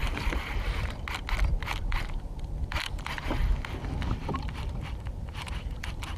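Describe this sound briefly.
Handling noise on a fishing kayak.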